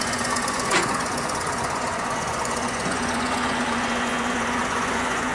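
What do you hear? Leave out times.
Heavy construction machinery's engine running steadily with a constant low drone.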